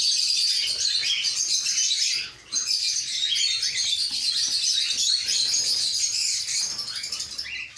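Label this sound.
cockatiel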